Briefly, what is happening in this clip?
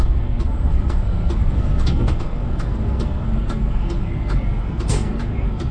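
Cabin sound of a VDL city bus under way.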